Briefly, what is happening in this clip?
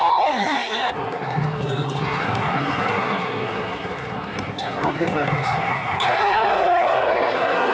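Basketball game sound: a basketball bouncing on a court amid shouting players and spectators.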